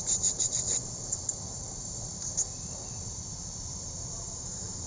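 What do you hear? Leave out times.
Steady high-pitched chorus of insects chirping.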